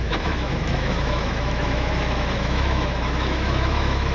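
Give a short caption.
A motor vehicle's engine running steadily with a low rumble.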